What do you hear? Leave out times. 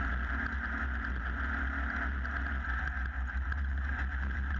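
Off-road race buggy's engine running steadily at racing speed across a dirt course, heard from on board the car.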